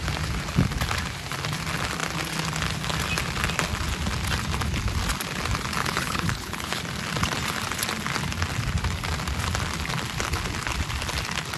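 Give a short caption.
Steady rain falling, with dense small drop impacts over a low, wavering rumble.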